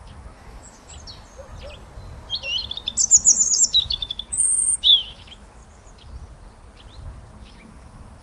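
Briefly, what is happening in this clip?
European robin singing.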